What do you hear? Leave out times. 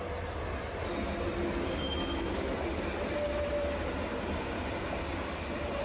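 Matterhorn Gotthard Bahn metre-gauge train rolling past, its wheels squealing in several high tones that come and go and shift in pitch over a steady low rumble of the wheels on the rails.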